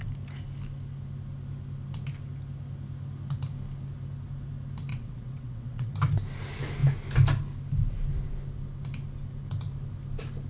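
Sparse clicks of computer keyboard keys, spaced a second or more apart, over a steady low hum.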